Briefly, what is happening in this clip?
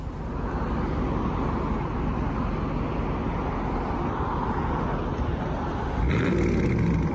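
Muffler-deleted exhaust of a 2019 Dodge Charger: a steady idle rumble.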